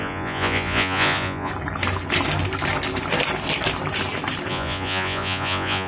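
Onion and ginger-garlic masala bubbling and sizzling in oil in a kadai, with frequent small pops and spits, a few sharper ones about two and three seconds in.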